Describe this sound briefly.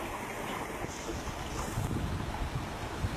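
Mountain stream rushing over a rock cascade.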